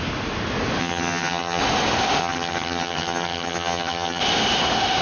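ODEG Stadler KISS double-deck electric multiple unit running along the track: a rumble of wheels on rail that swells about one and a half seconds in, with a steady high whine held over it until near the end.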